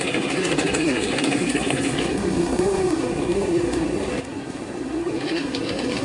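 Steady droning hum of a Balinese kite's hummer (guangan) singing in the wind. It wavers a little in pitch and dips briefly in level about four and a half seconds in.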